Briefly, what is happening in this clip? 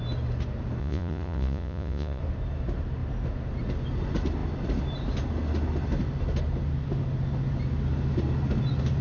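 Long Island Rail Road diesel train passing close by: bilevel coaches roll past with rapid wheel clicks over the rail joints.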